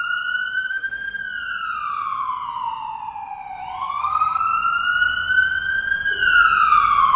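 Emergency vehicle siren wailing, its pitch sweeping slowly up and down in long rising and falling glides, a full cycle about every five seconds, growing louder in the second half.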